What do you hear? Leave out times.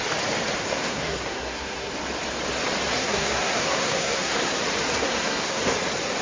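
Atlantic Ocean waves washing, a steady rushing sound that swells and eases slowly.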